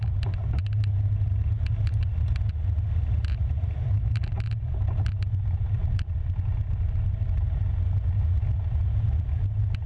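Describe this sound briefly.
Polaris 570 EPS ATV's single-cylinder engine running at a steady pace while riding, a loud low drone with scattered sharp clicks and rattles throughout.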